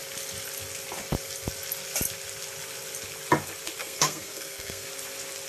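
Cauliflower and pea keema sizzling in a steel kadai over a gas flame. A few sharp knocks of the spatula against the pan come through, the loudest about three and a half seconds in.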